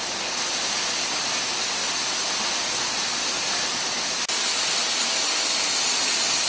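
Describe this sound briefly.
Automatic syringe assembly machine running.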